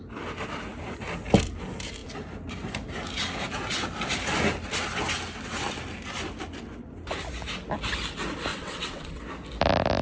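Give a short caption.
Kittens scratching and digging in pellet cat litter.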